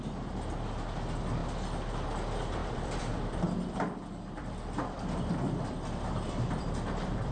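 Steady low running of a fishing boat's Yanmar diesel engine and deck machinery while a jigging line hauls mackerel up into a stainless steel chute, with a few sharp knocks about two and a half, three and a half and four and a half seconds in.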